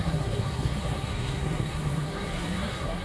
Wenchang St., Banqiao Dist. - Walking in the traditional market
Walking in a small alley, Walking in the traditional market
Binaural recordings
Zoom H4n + Soundman OKM II